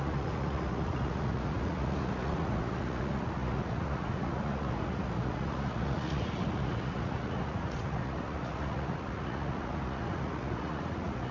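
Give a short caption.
A train's locomotive horn blows two long blasts, each a chord of several notes.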